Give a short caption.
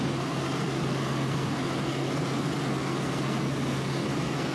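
Helicopter in flight heard from inside the cabin: the loud, steady drone of engine and rotor with a constant low hum underneath.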